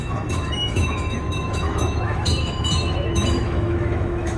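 Amusement ride machinery running: a steady low rumble with a thin steady whine and a few faint knocks.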